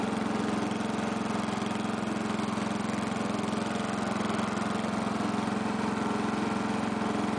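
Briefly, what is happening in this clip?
A 1975 Sears lawn tractor's 8 HP Briggs & Stratton single-cylinder engine running steadily as the tractor drives along.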